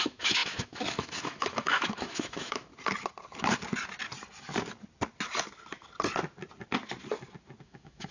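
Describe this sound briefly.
Small cardboard advent-calendar box being pulled open and handled.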